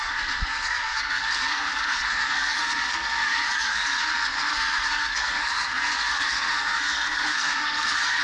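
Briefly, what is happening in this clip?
A large flock of pink-footed geese passing overhead: a dense, steady chorus of many overlapping honking calls.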